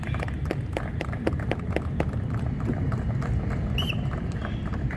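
Irregular clicks and knocks of boots and rifles as commandos move into position in a weapon-handling drill on paved ground, over a steady low outdoor rumble. A brief high chirp comes about four seconds in.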